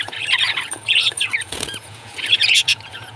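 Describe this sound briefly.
A cage full of budgerigars chattering together: a dense, continuous stream of quick chirps, warbles and squawks, with a faint steady low hum underneath.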